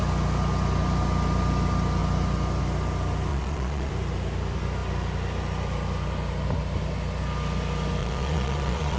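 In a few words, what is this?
standby generator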